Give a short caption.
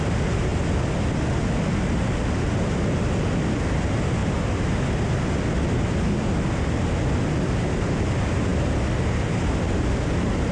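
Steady rush of wind and propeller and engine noise from a Cirrus SR22 in flight, picked up by a camera mounted outside the airplane.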